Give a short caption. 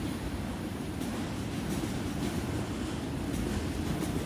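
Enclosed autorack freight cars rolling past at a steady speed: a continuous rumble of steel wheels on rail, with repeated clicking as the wheels pass over rail joints.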